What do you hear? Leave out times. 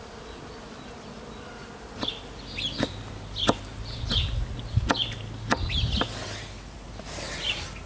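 Knife chopping a boiled carrot on a wooden cutting board.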